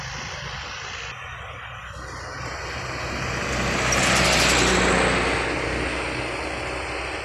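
A motor vehicle driving past on the road: engine and tyre noise swells to a peak about four seconds in and then fades, over a steady low traffic hum.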